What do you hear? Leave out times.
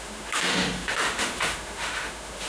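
A long-handled paintbrush slapping and dragging against a painted wall: irregular sharp knocks, some with a short scraping tail, about ten in all.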